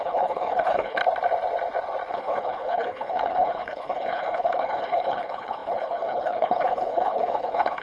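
Steady rushing noise of a small boat out on open water, with faint scattered ticks and one short sharp click near the end.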